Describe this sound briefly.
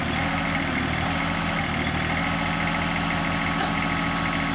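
Kubota B21 compact tractor's three-cylinder diesel engine running steadily while the backhoe is worked, its note changing briefly a few times.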